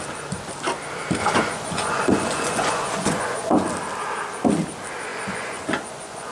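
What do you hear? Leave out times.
A resin-wet brush stippling fiberglass tabbing onto a plywood panel.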